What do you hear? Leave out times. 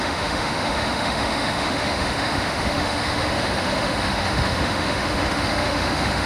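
Scania G480 hooklift truck's six-cylinder diesel engine running steadily, an even low rumble with no revving.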